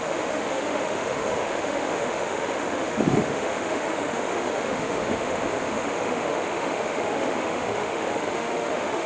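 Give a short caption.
Heavy rain falling steadily, a dense even hiss.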